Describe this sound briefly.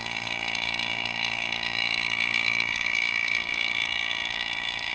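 Oil-sealed electric vacuum pump running steadily as it draws an empty refrigerant recovery cylinder down to deep vacuum, close to 29 inches of mercury.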